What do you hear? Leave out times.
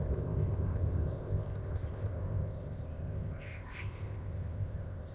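Outdoor street ambience: a steady low rumble.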